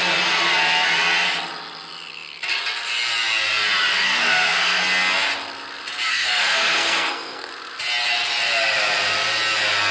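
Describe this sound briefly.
Cordless angle grinder working against the steel lid of a metal drum.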